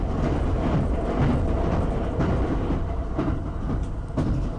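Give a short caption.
Cabin sound of a JR West 287-series limited express electric train running at speed: a loud, steady rumble of wheels on rail, with repeated clicks as the wheels cross rail joints.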